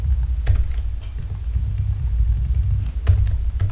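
Typing on a computer keyboard: a few scattered keystrokes, over a low steady hum.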